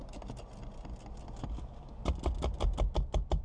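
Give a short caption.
Wire-type windshield cut-out tool being worked to cut through the urethane bond of a car windshield, with scattered clicks and handling knocks.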